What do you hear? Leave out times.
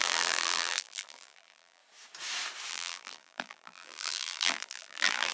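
Cardboard rubbing and scraping as a corrugated cardboard case is handled and its glued top flap is pried up with a knife blade. The noise comes in several rough bursts.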